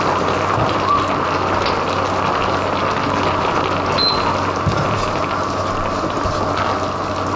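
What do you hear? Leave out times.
Cream sauce with pork strips and mushrooms bubbling steadily as it simmers in a wide pan.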